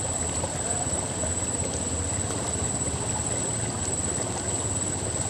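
Shallow river flowing over a gravel riffle: steady rushing water.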